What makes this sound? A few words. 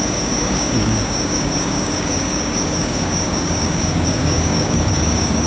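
cricket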